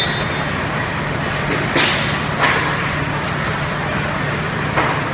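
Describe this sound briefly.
Tunnel baking oven running with its conveyor, a steady mechanical hum and rush.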